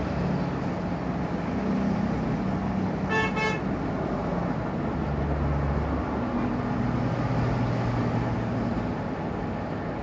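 Steady background road traffic with vehicle engines running, and one short vehicle horn toot about three seconds in.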